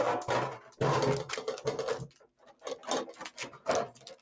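Metal collector's tin being handled: irregular knocks and clatter as the tin and its lid are moved and an item is pulled out from inside, with a brief pause about halfway through.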